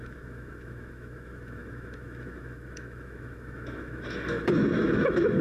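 A padlock being raked with a lock pick and tension wrench, giving faint metallic ticking over a steady engine hum. Near the end comes a sharp metal clack and clatter, and voices start up.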